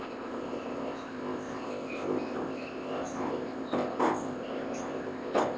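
Running noise of an old Soviet Ezh/Em-type Moscow Metro train heard from inside the car, a steady rumble with a few sharp wheel knocks over rail joints in the second half.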